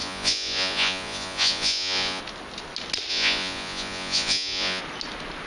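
Suppressed 9mm Glock 17 pistol firing four shots through a Silencer Co Osprey suppressor, each a short sharp crack, evenly spaced about a second and a half apart, with fainter clicks between them. The suppressor keeps the shots easy on the ears.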